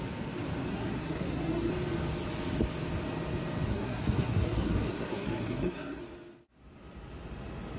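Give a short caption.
Jet engines of a Japan Airlines Boeing 737 on landing.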